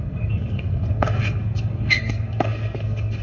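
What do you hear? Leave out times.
Pickleball rally: paddles striking the plastic ball and the ball bouncing on the court, sharp pops at irregular intervals, about half a dozen loud ones and several fainter ones.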